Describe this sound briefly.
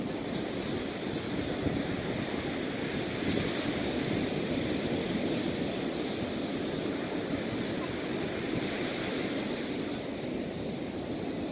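Surf breaking and washing up on a sandy beach, a steady rush of waves, with wind buffeting the microphone.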